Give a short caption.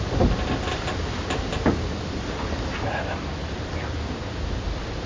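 Steady low hiss of background noise.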